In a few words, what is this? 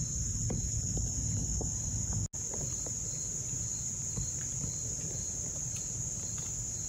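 insects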